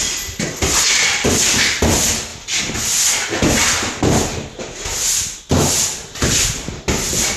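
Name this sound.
footsteps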